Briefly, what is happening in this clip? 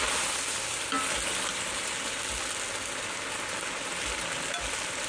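Vegetables and pork offal stir-frying in a wok, with a metal spatula clinking and scraping against the pan.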